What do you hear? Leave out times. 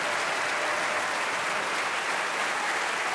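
Large theatre audience applauding: dense, steady clapping with no breaks.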